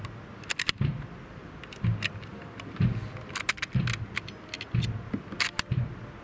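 Metallic clicks and rattles of a Lee-Enfield No. 4 Mk I* rifle being loaded: the bolt is worked and a charger of .303 cartridges is pushed down into the magazine. There are several separate clicks and clatters, the loudest about halfway through.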